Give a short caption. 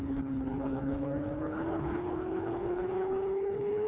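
2008 Suzuki GSX-R600's inline-four engine running hard at high revs, under heavy wind rush.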